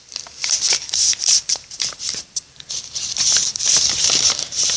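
Paper airplane being handled and creased by hand: scattered soft rustles and crinkles of paper, with a few sharper crackles as the folds are pressed.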